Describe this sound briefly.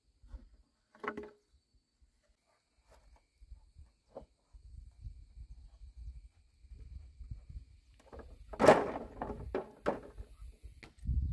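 Bamboo poles knocking in a few sharp clacks.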